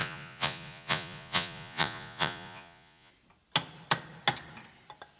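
Hammer handle tapping the metal plug of a Leyland tractor's high-pressure filter housing up into place: six sharp taps about two a second, a pause, then three more and a couple of faint ones near the end.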